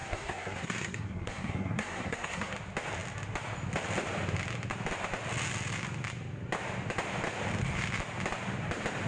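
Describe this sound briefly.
Fireworks going off in quick succession, a dense run of pops and crackles with no pause.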